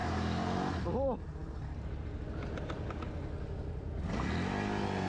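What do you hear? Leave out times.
Quad (ATV) engine heard from the rider's seat, revving up and easing off again and again as it is ridden over rutted sand and mud, its pitch rising and falling many times.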